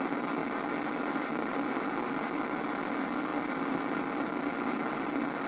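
Homemade Tesla-type coil (the Shaziz coil) running, a steady, unchanging hissing buzz with a thin high tone over it, as it charges a battery pack through a capacitor.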